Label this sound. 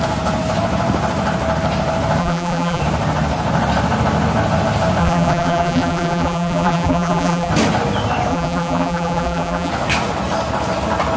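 cat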